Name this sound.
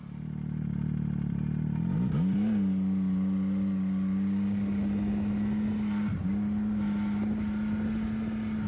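snowmobile engine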